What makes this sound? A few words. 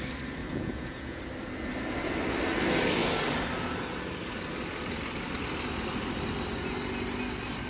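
bus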